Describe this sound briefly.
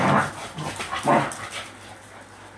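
Small dogs play-fighting.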